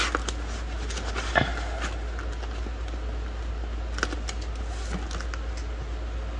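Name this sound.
plastic envelope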